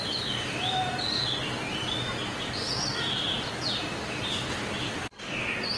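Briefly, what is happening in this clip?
Small birds chirping and twittering faintly and continually over a steady low hum.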